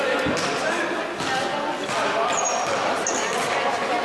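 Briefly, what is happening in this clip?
Basketball game in a large indoor sports hall: a ball bouncing on the court, many short high squeaks of players' shoes on the floor, and indistinct shouting voices, all echoing in the hall.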